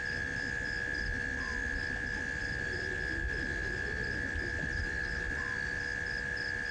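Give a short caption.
Night chorus of insects: a steady high drone and a fast pulsing cricket trill.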